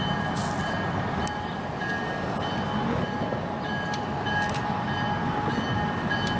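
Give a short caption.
Diesel switcher locomotives rumbling as they roll slowly through a rail yard with freight cars.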